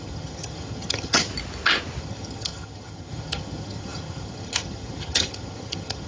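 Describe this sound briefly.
Sparse sharp clicks and snips from plastic lipstick tubes being handled and scissors cutting off lipstick tips.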